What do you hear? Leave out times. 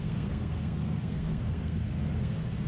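Tour boat's engines running steadily at cruising speed, a low drone under the rush of the churning wake, with wind buffeting the microphone.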